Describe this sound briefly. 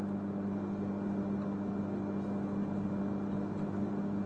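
E3 series Shinkansen train running on the line, heard from inside the passenger cabin: a steady low hum over even rolling noise.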